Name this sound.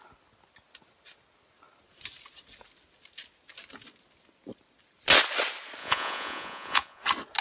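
gunshot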